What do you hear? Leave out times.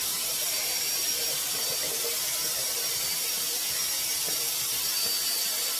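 Power drill spinning a flexible drain-cleaning shaft to clear a clogged drain. It runs in spells.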